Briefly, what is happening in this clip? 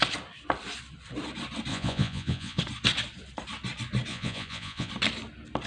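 Wax crayon rubbed back and forth on paper, colouring in: quick scratchy strokes in runs with short pauses between them.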